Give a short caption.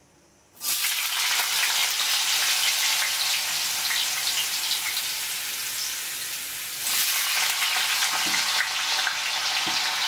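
Wet potato cubes sizzling in hot oil in a metal kadai.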